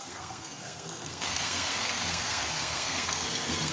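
Ghugni masala, peas and chopped coconut frying in a kadai over a low flame: a steady sizzle that steps up louder about one and a half seconds in and then holds.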